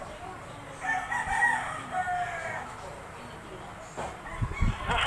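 A rooster crowing once, starting about half a second in and lasting about two seconds.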